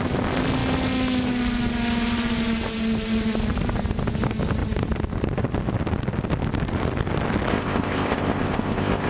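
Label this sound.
quadcopter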